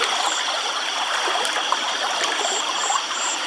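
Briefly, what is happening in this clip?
Water rushing steadily out of a drainage pipe in a strong flow. High chirps in short groups of two to four repeat over it.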